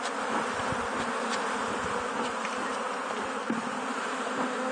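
Steady buzzing of a mass of honey bees as a package of bees is emptied into a new hive body, with a single sharp knock about three and a half seconds in.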